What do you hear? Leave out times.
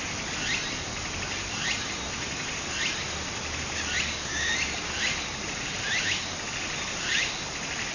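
Shallow stream trickling over a sandy bed, with cicadas calling at a steady level throughout.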